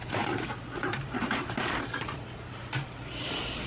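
Light household handling noise: a string of small clicks and knocks over a low steady hum, with a soft hiss in the last second or so.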